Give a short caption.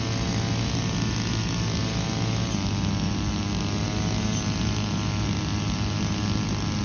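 Engine-powered brush cutter running at high revs while cutting grass, a steady buzzing drone whose pitch sags and recovers several times.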